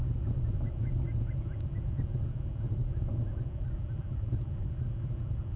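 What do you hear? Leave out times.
A loud, steady low rumble.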